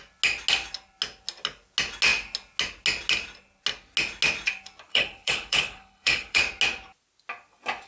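Hammer blows on a turned, anvil-shaped punch set in the hub of a bench-grinder wire wheel, driving its dented inner lip flat: a rapid series of sharp, ringing metal strikes, several a second. The hammering stops near the end, followed by two lighter knocks.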